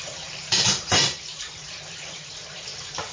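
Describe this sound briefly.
Water running steadily in a kitchen.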